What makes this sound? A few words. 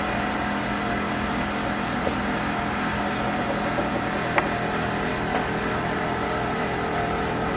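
machine hum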